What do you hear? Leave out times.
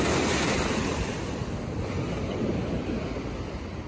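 Small waves breaking and washing up a sandy shore, with wind buffeting the microphone.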